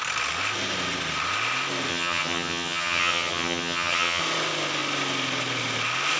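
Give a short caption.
Diesel truck engine revved repeatedly from idle.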